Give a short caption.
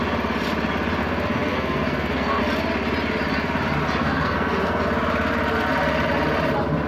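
A motorboat's engine running steadily at a constant speed with a fast, even chug.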